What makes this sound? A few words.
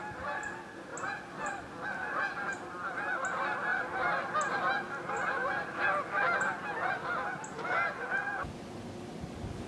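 bird flock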